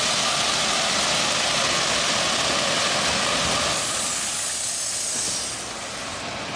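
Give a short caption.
Railway ballast hopper wagons rolling slowly past and discharging crushed stone through their bottom chutes onto the track.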